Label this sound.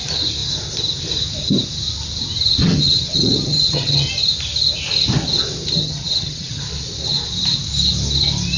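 cricket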